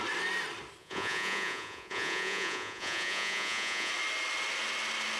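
Countertop jar blender pulsed three times, about a second each, its motor pitch rising and sagging as the blades catch, then running steadily at an even pitch. It is blending canned tomatoes and komatsuna with water into vegetable juice.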